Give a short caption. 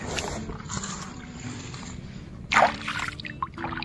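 Shallow paddy water sloshing and splashing as bare feet wade through it.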